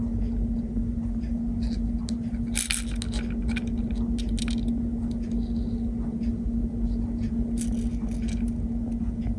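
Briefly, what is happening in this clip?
Rattle inside a Megabass Taco-Le Shake 90 octopus lure, clicking now and then as the lure is tilted in the hand.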